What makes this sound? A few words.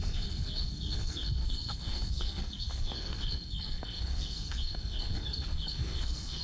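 animal call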